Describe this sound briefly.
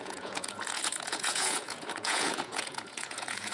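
Foil trading-card pack wrapper being torn open and crinkled by hand.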